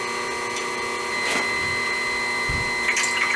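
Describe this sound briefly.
Bandsaw-blade sharpener's motor humming steadily.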